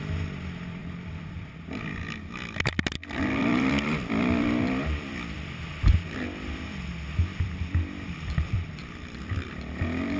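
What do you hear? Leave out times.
Yamaha YZ250F four-stroke single-cylinder motocross bike ridden hard, its engine revving up and falling back several times through the corners and straights, heard close up from a helmet-mounted camera. Sharp low thumps break in now and then.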